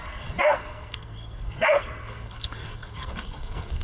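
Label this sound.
dog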